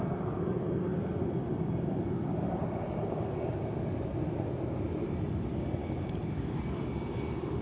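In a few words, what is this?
jet engine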